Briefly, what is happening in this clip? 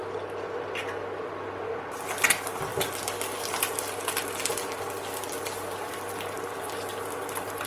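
An egg frying in oil in a nonstick frying pan on an induction cooker: scattered crackles and spits over the cooker's steady hum.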